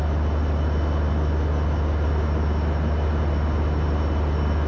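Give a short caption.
Indian Railways WDP4D diesel locomotive sounding its horn.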